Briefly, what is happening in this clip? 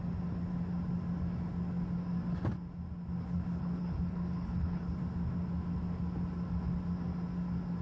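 Steady drone inside an airliner cabin from the jet engines running at taxi power, with a steady low hum throughout.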